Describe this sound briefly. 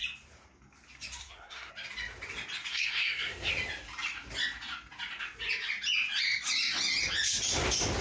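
A flock of budgerigars chirping and chattering, with many short high calls.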